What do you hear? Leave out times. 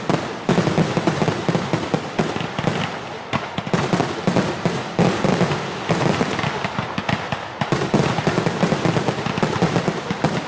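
Aerial fireworks shells bursting: a few separate booms.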